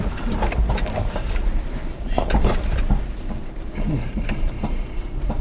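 A vehicle towing a small camping trailer creeps over rough, rocky dirt, heard from inside the cab: a steady low rumble with irregular clicks, knocks and rattles as the wheels roll over rocks. A faint steady high-pitched whine runs underneath.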